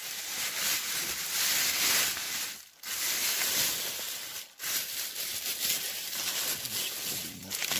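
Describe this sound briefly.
Plastic bin bags and packaging rustling and crinkling as they are pulled about and rummaged through by hand, with a few brief pauses.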